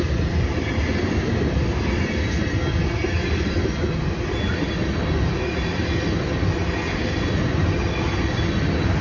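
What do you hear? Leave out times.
Railroad tank cars of an oil train rolling steadily past close by: a continuous rumble of steel wheels on the rails, with some wheel squeal and occasional clicks over the rail joints.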